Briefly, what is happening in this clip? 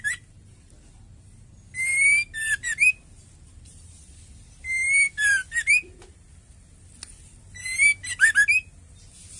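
White-rumped shama singing.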